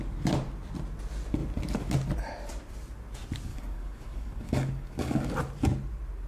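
A knife in need of sharpening cutting along the packing-tape seam of a cardboard box: irregular short scrapes and knocks of the blade on tape and cardboard, bunched near the start, in the middle and toward the end.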